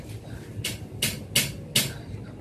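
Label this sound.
window frame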